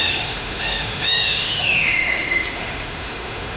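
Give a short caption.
Birds calling in the forest canopy.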